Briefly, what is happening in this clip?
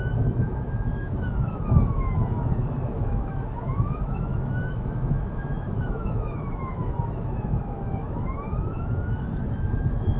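Emergency response car's siren on a slow wail.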